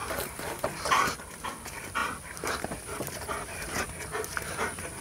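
Treeing Walker Coonhound panting, with irregular scuffing footsteps on dry dirt and leaves.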